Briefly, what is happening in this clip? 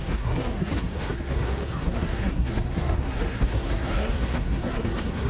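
Freight cars of a passing train, hopper and tank cars, rolling by close: steel wheels clicking over the rail joints in a steady clickety-clack over a constant rolling noise.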